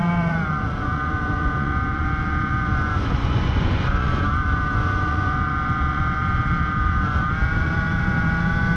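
MBK 51 moped's 50cc two-stroke engine running at high revs while riding, heard from on board with wind rushing over the microphone. The engine note dips about half a second in, is briefly covered by a surge of rushing noise around three and a half seconds in, and dips and climbs again near the end.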